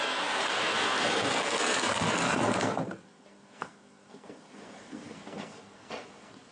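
OO gauge model train running on the track close by, its steady rumble and rattle growing louder as it approaches, then cutting out suddenly about three seconds in as the train stops short. A few faint clicks follow.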